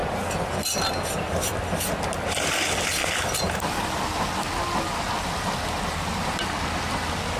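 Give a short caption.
Metal ladle clinking and scraping against a wok while pork is stirred.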